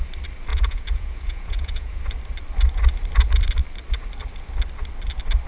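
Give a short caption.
A bicycle rolling over a bumpy dirt trail, heard through a helmet-mounted camera: an uneven low rumble with frequent knocks and rattles.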